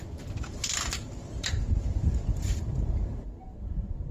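Daisy Red Ryder BB gun's lever being worked to cock it: a quick cluster of sharp metallic clicks about a second in, then one more click shortly after.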